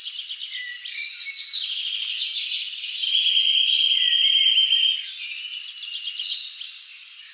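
Nature ambience of many high-pitched chirps and trills from small birds and insects. A steady high trill runs from about three to five seconds in, and after it the chorus grows quieter.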